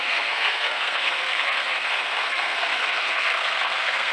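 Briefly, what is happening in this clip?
Light biplane's piston engine brought up to run-up power before takeoff.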